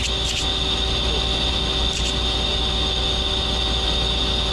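Steady low machine-shop hum with a few faint steady whining tones over it, and a few short clicks near the start and again about two seconds in.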